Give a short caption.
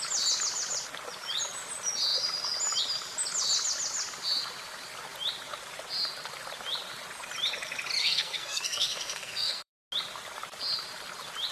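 Small birds chirping and trilling, many short calls in quick runs over a steady hiss.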